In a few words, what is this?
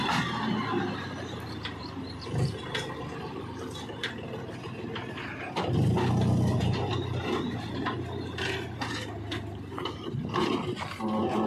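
diesel engine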